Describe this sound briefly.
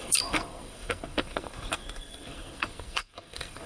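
Handling noise from a tripod being adjusted.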